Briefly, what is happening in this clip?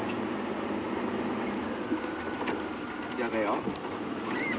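Open game-drive vehicle driving over a rough bush track: engine running steadily under a dense rumble, with scattered knocks and rattles.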